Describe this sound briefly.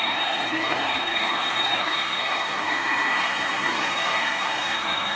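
Airbus A330-300's CF6-80 turbofan engines running at low taxi power: a steady rushing jet noise with two high steady whining tones.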